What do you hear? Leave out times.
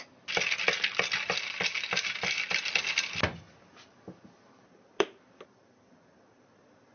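A drink poured over ice cubes in a glass mug.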